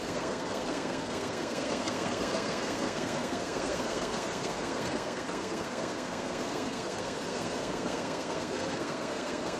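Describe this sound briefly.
Heavy thunderstorm rain pouring down.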